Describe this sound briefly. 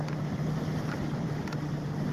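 Jet ski engine running steadily at speed over the rush of water spray and wind on the microphone.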